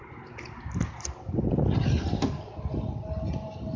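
Rear seatback of a Honda Accord sedan being released from the trunk: a sharp click of the release lever about a second in, then about a second of loud clunking and rattling as the seatback unlatches and drops forward, ending with another click.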